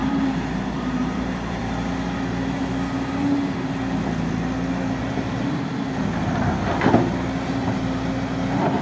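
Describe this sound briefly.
Volvo crawler excavator's diesel engine running steadily while it works.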